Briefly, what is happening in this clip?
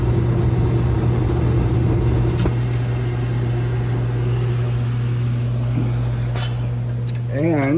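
Mr. Heater Big Maxx MHU50 gas unit heater running, its blower giving a steady low hum.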